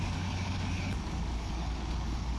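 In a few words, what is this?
engine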